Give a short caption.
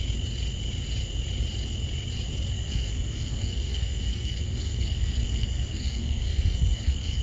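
Night insects, crickets, chirping in a steady high-pitched chorus with a fast even pulse.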